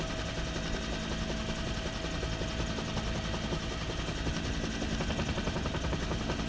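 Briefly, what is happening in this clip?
Helicopter in flight, heard from inside the cabin with the side door open: the fast chop of the main rotor under a steady high turbine whine.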